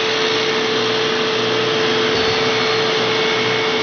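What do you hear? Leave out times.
Ridgid jobsite table saw fitted with a dado blade, running steadily while it rough-cuts tenons in African mahogany pushed through on a miter gauge.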